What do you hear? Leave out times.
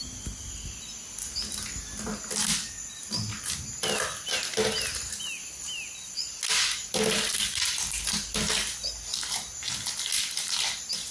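Silver glitter slime studded with small beads being pressed and kneaded by hand.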